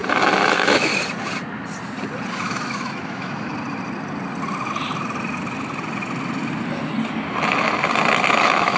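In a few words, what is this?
RC truck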